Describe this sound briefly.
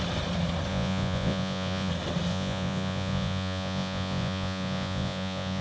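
Kubota DC-70 combine harvester's diesel engine and threshing gear running steadily as it cuts rice, with a steady low hum under a broad mechanical rush.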